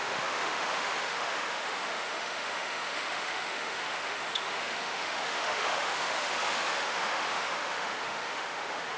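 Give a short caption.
Ocean surf breaking along the beach.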